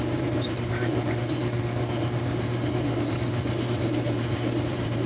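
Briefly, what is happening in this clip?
Crickets chirping in one continuous high trill, with a steady low hum underneath.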